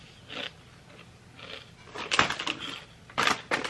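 Crinkling and rustling of a snack bag being handled, in short crackly bursts about two seconds in and again near the end.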